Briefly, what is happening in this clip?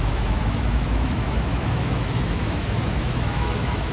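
Steady city road traffic: vehicles passing on a busy road, with the hiss of tyres on wet asphalt.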